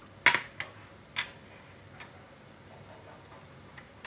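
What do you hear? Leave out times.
Ceramic plates and a glass being handled and set down on a kitchen counter: scattered clinks and knocks.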